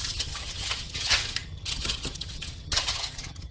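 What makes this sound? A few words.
plastic bag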